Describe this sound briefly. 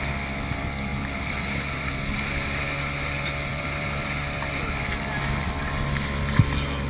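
Motorboat's outboard motor running steadily under way.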